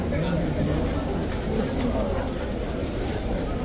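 Indistinct chatter of several people's voices over a steady low background rumble, with a few faint clicks between one and two seconds in.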